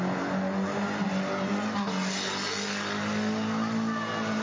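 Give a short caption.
Banger race cars' engines revving hard, their pitch rising and falling, with tyres skidding on the track.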